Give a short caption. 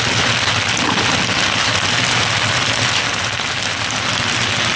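Shredded chicken pasta in cream sauce sizzling steadily in a frying pan, with a few sharp clicks.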